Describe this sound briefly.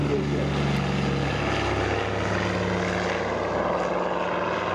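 Twin Pratt & Whitney R-1830 radial engines of a Canadian Vickers PBY-5A Catalina at takeoff power as the flying boat lifts off and climbs away.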